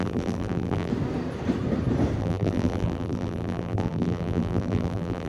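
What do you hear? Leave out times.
Container freight train rolling past close by, a continuous rumble of its wagons' wheels on the rails with scattered sharp clacks over the rail joints.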